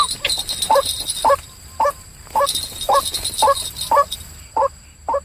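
White-breasted waterhen (ruak-ruak) calling: a dozen or so short notes repeated about twice a second, stopping just before the end.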